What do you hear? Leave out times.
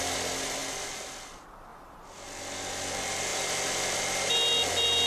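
Scooter engine running steadily at an even pitch.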